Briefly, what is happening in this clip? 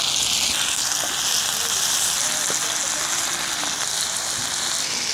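Pork belly and kimchi sizzling steadily on a hot griddle over a wood fire, with a few light clicks of the tongs as the meat is turned.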